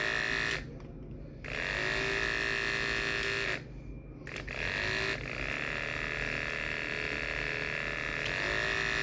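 Andis AGC 2-speed brushless clipper with a ceramic cutting blade running with a steady whine, cutting out twice and spinning back up each time. The stops come from the switch at speed 1 not being clicked fully into place, so a light touch shuts the clipper off.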